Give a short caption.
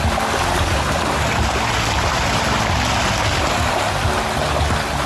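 A dense school of fish splashing and churning at the water's surface as they are fed, a steady splashing hiss without distinct single splashes.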